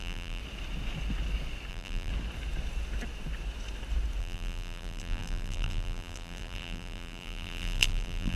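Wind buffeting a helmet-mounted GoPro Hero 3+ during a mountain-bike ride, a steady low rumble, with scattered clicks and rattles from the bike over rough ground and a sharper click near the end.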